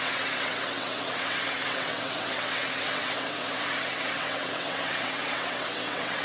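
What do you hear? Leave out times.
Pressure washer running.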